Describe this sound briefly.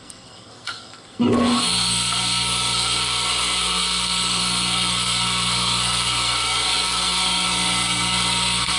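A vintage Black & Decker 8-inch bench grinder's electric motor, freshly rewired.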